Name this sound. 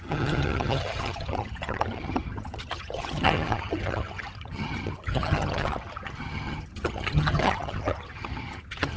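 paddleboard water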